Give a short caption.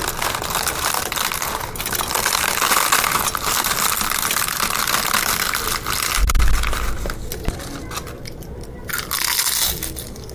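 Close-miked chewing and crunching of crisp, hard-fried puri, crackly and irregular.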